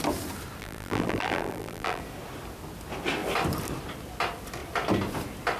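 A string of separate knocks and rattles from a corrugated sheet-metal shed and its door, as someone moves in the doorway.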